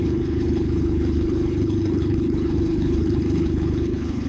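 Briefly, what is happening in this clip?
Turbocharged Honda Civic D16 four-cylinder idling steadily while it is run to burp air out of the cooling system through a funnel on the radiator neck.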